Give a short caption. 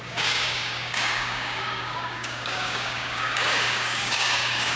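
Ice hockey play in an indoor rink: skate blades scraping the ice in hissy swells and sticks clacking on the puck and on each other.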